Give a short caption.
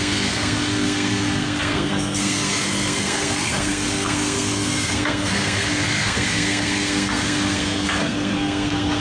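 JESH six-line multi-spindle boring machine running through its drilling cycles: a steady motor hum.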